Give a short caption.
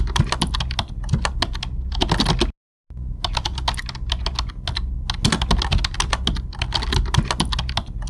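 Rapid, irregular clicking and tapping like fast keyboard typing, steady throughout.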